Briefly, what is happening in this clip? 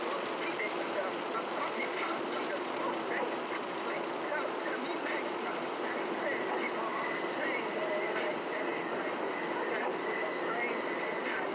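Steady road noise inside a car's cabin, with faint voices underneath and a few light ticks.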